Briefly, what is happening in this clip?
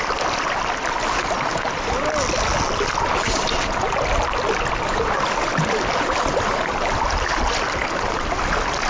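River water rushing and lapping in a steady wash around a wading angler.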